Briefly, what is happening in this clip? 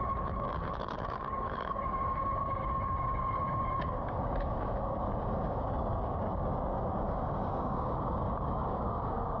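Wind rush and road noise from a moving 1000-watt electric bike.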